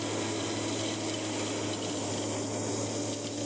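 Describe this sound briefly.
Vacuum excavation truck running, a steady low hum from its engine and blower with air rushing through the suction tube.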